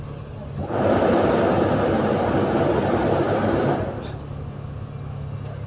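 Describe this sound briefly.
A bus engine runs steadily at low speed.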